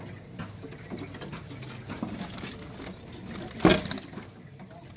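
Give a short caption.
Caged songbirds chirping faintly among scattered light taps and rustles.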